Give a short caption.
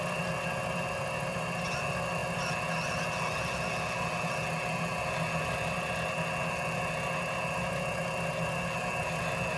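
Small benchtop metal lathe running steadily while it turns down a Delrin rod, giving a constant whine with a strong high tone.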